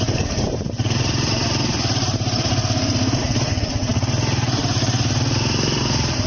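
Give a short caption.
Motorcycle engine of a motorcycle-and-sidecar tricycle running while riding along, a steady low engine note with road and wind noise over it.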